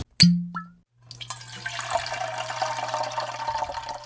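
A drink poured out in a steady trickling stream for about three seconds, starting about a second in.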